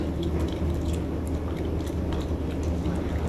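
Small dog chewing a raw spinach leaf: faint, irregular wet clicks and crunches from its mouth.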